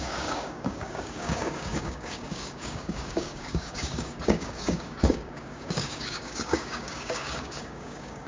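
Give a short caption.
Irregular rustling, scraping and knocking of packaging being handled while a subwoofer is unpacked: paper sheets, styrofoam packing pieces and the cardboard box.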